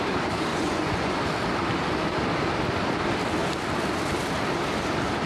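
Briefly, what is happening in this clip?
Steady, unbroken rush of water, loud and even in level.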